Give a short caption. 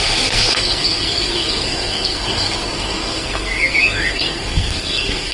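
Chicken livers and chopped fresh coriander sizzling in a frying pan while a spatula stirs them. The sizzle is loudest.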